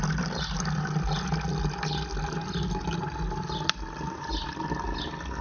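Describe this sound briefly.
Fermented coconut water poured in a steady stream into a plastic drinking-water bottle, its filling note slowly rising in pitch as the bottle fills.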